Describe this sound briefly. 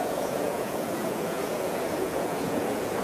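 Gauge 1 live steam model locomotive running with its train on the layout: a steady hiss together with the noise of wheels running on the rails.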